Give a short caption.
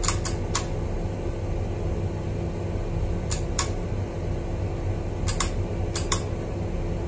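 About a dozen light, sharp clicks in three irregular groups, from handling the Bi-LED projector module and its wire leads while trying to power its high-beam shutter. A steady low hum runs underneath.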